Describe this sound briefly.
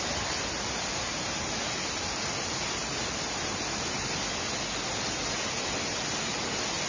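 Heavy rain pouring down steadily, an even hiss of rain on leaves and the street.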